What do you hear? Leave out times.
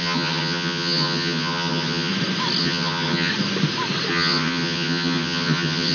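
Chorus of insects and frogs calling.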